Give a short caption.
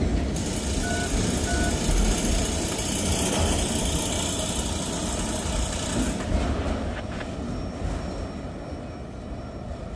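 Freight train autorack cars rolling past.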